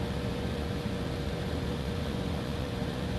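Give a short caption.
Iveco Crossway bus's diesel engine running steadily under way, heard as a constant low drone from inside the bus.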